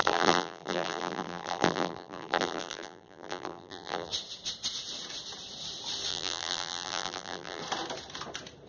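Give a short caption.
Bran and mealworms rustling and scratching on a mesh sieve as it is shaken and brushed by hand, a dense patter of small scrapes and clicks.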